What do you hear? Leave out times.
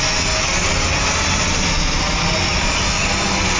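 Small S11 quadcopter drone in flight, its propellers giving a steady buzz with a faint high whine.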